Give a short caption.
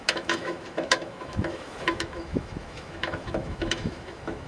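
Stainless steel chimney pipe and fittings of a wood stove being handled and fitted, giving an irregular run of light metallic clicks, clinks and knocks with a faint ringing.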